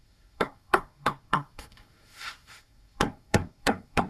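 Club hammer knocking down on a gas-silicate (aerated concrete) block to bed it into its thin glue joint: a run of about five sharp knocks, a pause, then four more.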